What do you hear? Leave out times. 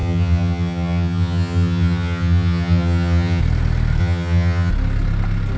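Isuzu Trooper SUV's engine running steadily at close range, a low, even engine note.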